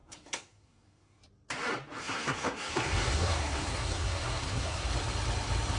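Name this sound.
car engine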